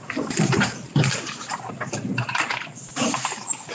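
A chair being pulled out and moved, with papers handled, as a person sits down at a table. The sounds come as a few short, irregular scrapes and rustles, the loudest just over a second in.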